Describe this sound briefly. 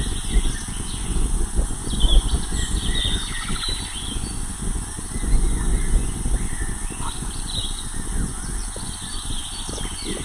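Small birds chirping and singing on and off over a steady low rumble and a high, even hiss.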